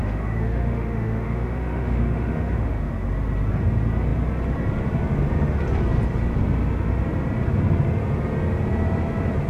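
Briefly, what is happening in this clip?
Volvo B12BLE bus's inline-six diesel and ZF automatic gearbox, heard from inside the cabin as the bus pulls away and accelerates.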